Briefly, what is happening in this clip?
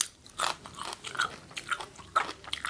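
A person chewing and crunching food close to the microphone.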